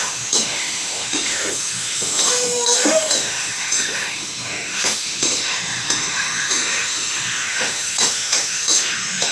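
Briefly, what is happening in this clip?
Metal spatula scraping and knocking against a metal wok as vegetables and pork are stir-fried, over a steady sizzle of frying.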